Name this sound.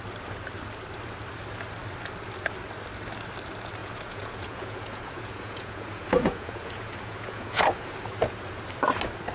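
handling noise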